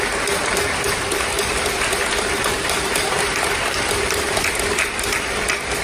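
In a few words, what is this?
knocks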